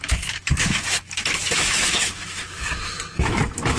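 Crumpled brown kraft packing paper crinkling and rustling as it is pulled out of a cardboard box, with a few light knocks.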